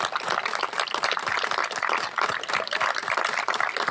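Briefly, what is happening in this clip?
Crowd applauding steadily.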